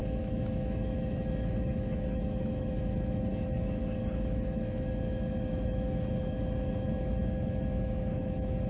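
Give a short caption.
Helicopter cabin noise in flight: a steady turbine whine of several high, constant tones over a continuous low rotor and engine rumble.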